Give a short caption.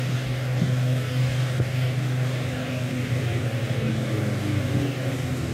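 Steady low drone of a boat engine on the river, running evenly, with a few light knocks.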